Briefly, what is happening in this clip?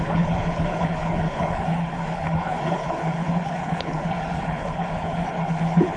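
Muffled underwater water noise heard through a waterproof camera's microphone.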